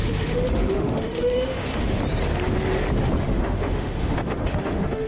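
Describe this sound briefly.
Garbage truck running, with a whine that wavers up and down in pitch over a dense rumble, scattered knocks, and wind buffeting the microphone.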